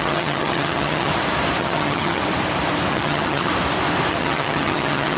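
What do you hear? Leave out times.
Steady rush of water pouring down a concrete dam spillway and churning through the river below, a loud unbroken wash of noise.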